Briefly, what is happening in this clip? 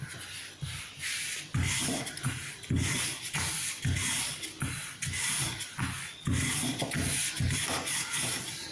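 Wooden rolling pin rolling out a sheet of flour dough on a floured surface: repeated rubbing strokes with irregular light knocks as the pin is worked and the dough is flipped and patted by hand.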